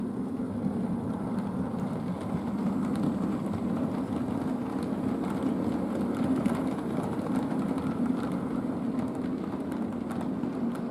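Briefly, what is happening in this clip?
Model railway locomotive running along the track.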